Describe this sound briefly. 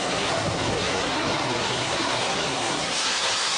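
Surf washing on a beach, a steady rushing noise, with wind buffeting the microphone.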